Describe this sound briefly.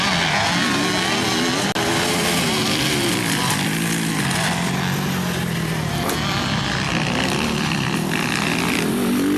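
Several motocross bikes racing on a dirt track, their engines revving up and down and overlapping, the pitch rising and falling continually as the riders accelerate and back off.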